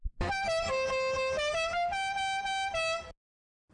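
A loud, buzzy horn sounding a short tune of held notes that step down and back up in pitch. It starts abruptly and cuts off suddenly near the end.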